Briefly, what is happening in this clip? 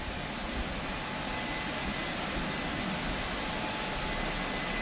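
Automatic rollover car wash gantry running its drying blowers as it travels along the car: a steady, loud rush of air with a faint high whine over it.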